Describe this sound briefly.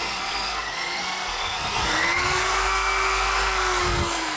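Electric power drill boring into a wooden board, run in three bursts that each spin up to a steady whine. After it stops suddenly, a hand file rubs faintly on wood.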